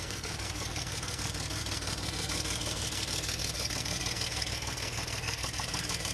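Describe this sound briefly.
Secondhand inline six-cylinder diesel engine being test-run.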